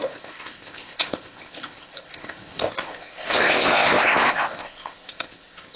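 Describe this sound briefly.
Chicken and mushrooms sizzling in hot oil in an electric skillet, a steady crackling hiss.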